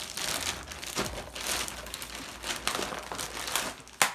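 Plastic courier mailer bag crinkling and rustling in irregular bursts as it is torn open and its contents are pulled out, ending with a sharp tap.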